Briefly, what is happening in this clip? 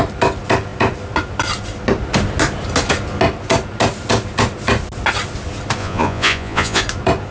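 Heavy cleaver chopping roast meat through skin and bone on a thick round wooden chopping block.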